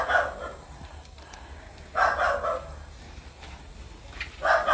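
A man breathing hard and short of breath, a loud, noisy breath about every two and a half seconds: the laboured breathing of a COVID patient with low blood oxygen.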